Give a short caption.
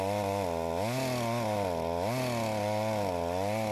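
ZimAni 450 petrol chainsaw running at full throttle, cutting into the trunk of a standing tree near its base. The engine note rises and falls continuously as the chain bites into the wood.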